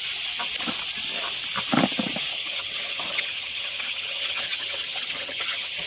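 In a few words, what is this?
frog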